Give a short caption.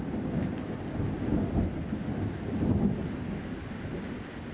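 Thunder rumbling loudly over steady rain.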